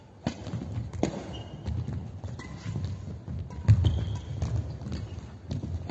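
Badminton doubles rally: sharp racket hits on the shuttlecock about once a second, with brief shoe squeaks and footfalls on the court floor between them.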